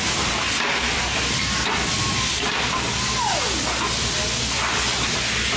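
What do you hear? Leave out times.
Steady hiss and hum of workshop background noise.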